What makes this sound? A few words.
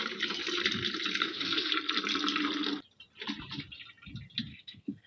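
pouring water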